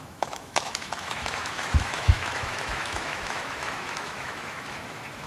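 Audience in a large hall applauding: a few scattered claps at first, swelling within a second or so into steady applause that slowly dies away. There are two dull thumps about two seconds in.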